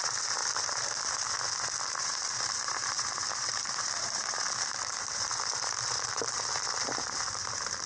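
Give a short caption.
Fried rice sizzling in a large iron wok over the flame, with scattered clicks and scrapes of a ladle in the rice.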